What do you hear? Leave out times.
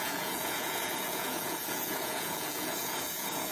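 Steady hiss of a gas-welding torch flame held on a steel heating pipe joint, with a few short crackles.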